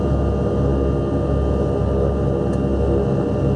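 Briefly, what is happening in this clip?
The Rolls-Royce Dart turboprop engines of a Hawker Siddeley HS 748 running steadily: a deep, even drone with a steady high whine over it, heard from inside the cabin.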